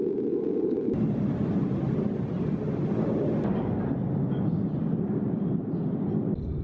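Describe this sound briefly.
Bobsled roller coaster train running along its open trough track: a steady low rumble, heard in several short clips joined by abrupt cuts. Voices are heard beneath it.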